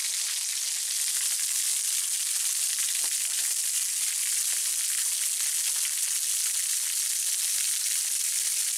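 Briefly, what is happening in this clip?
Thin waterfall streaming and dripping off a rock overhang, the water splashing steadily into a shallow pool, with scattered single drips audible.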